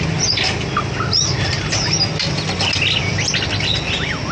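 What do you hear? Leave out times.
Caged white-rumped shamas (murai batu) chirping and whistling in short phrases, with frequent sharp clicks and wing flutters from the cages, over a faint steady low hum.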